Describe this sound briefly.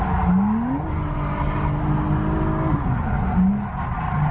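A drift car's engine revving hard in a parking lot.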